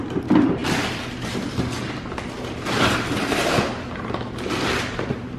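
Christmas wrapping paper being torn and crumpled off a gift box in several rustling rips, with a few light knocks of the box being handled.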